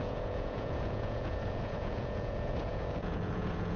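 Suzuki four-stroke outboard running steadily at cruising speed, over a steady rush of water from the hull and wake.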